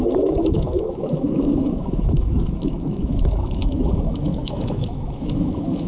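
Muffled underwater rumble and swishing of snorkelers' fins and bubbles, recorded by a camera under water, with scattered faint clicks and crackles throughout.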